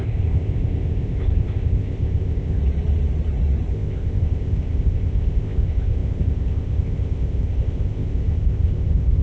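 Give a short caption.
Steady low rumble of a motor vehicle running, with no clear breaks.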